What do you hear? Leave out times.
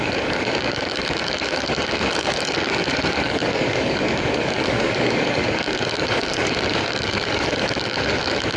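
Motorcycle riding at speed: wind rushing over an on-board camera microphone, with engine and road noise underneath, swelling and easing a few times.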